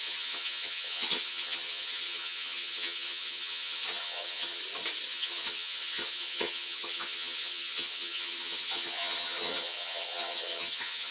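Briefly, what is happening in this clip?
Beef pieces sizzling steadily as they fry in a little oil in an aluminium pot, with scattered clicks and scrapes of a utensil stirring against the pot.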